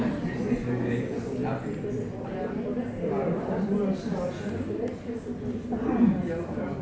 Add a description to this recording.
Warten auf Lesung, die Leute kommen nach und nach, angeregte Stimmung, Lesung von Adriana Altras